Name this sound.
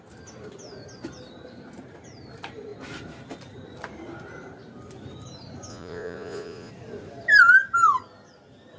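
laughingthrush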